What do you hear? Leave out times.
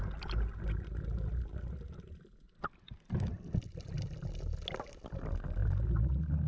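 Underwater sound heard through a camera housing while snorkeling: a heavy, uneven low rumble of moving water with gurgling and scattered sharp clicks.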